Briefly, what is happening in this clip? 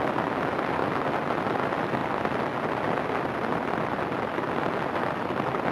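Heavy rain falling steadily on floodwater, an even hiss with no breaks.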